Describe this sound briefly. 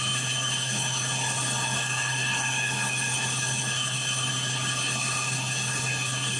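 Syil X7 CNC milling machine's spindle running at speed while its tool cuts an aluminium 6061 bracket under flood coolant. The sound is a steady whine made of several high tones over a hiss.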